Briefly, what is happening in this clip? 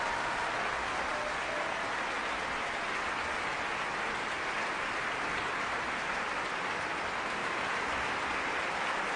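Concert audience applauding as the orchestra's final chord dies away. The clapping is steady.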